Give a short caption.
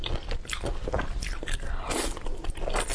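Close-miked ASMR eating: a person slurping and chewing spicy instant noodles, a dense run of quick wet smacks and clicks that keeps going throughout.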